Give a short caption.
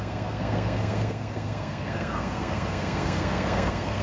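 Vintage John Deere farm tractor's engine working hard under load as it drags a weight-transfer pulling sled, a steady low engine note slowly getting louder.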